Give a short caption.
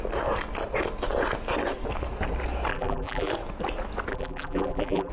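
Close-miked eating sounds: biting into and chewing a long strip of very spicy, sauce-coated food, with irregular sharp wet mouth clicks and crackles.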